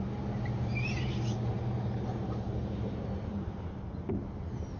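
A child's sneakers on a plastic playground slide: a short high squeak about a second in and a sharp knock about four seconds in. A steady low hum, like a distant engine, runs underneath and fades out past halfway.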